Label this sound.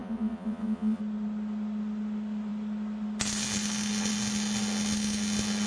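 welder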